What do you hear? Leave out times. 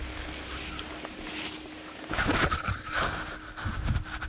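Stark Varg electric dirt bike ridden slowly over grass: a faint steady motor hum, wind rumble on the microphone, and scattered knocks and rustles.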